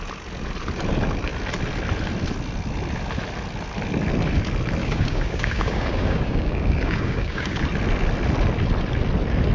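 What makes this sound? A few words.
wind noise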